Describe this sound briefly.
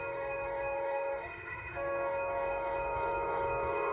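Approaching Amtrak passenger train.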